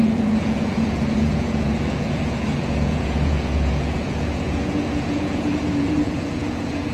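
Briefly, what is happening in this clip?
Floating crane's deck machinery running loudly and continuously while the anchor is heaved up, with several engine tones shifting up and down in pitch over a low throb that comes and goes.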